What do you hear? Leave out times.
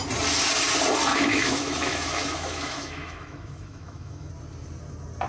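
Tank-type toilet flushed by its trip lever.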